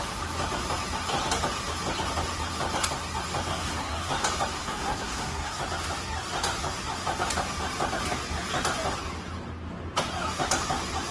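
Starter cranking over a V8 engine with a valve cover off, breaking off for a moment near the end and then cranking again.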